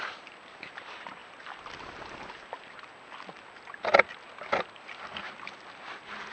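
Wild boar moving and rooting in the grass close to the trail camera: faint rustling, with two short, loud, noisy bursts about three and a half and four and a half seconds in.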